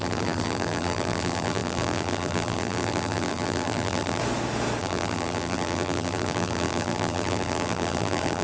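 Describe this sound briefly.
Steady cabin drone of a Flight Design CTSW light aircraft in cruise: its Rotax 912 engine and propeller running, with rushing air noise.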